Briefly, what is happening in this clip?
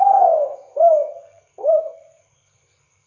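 Spotted dove cooing.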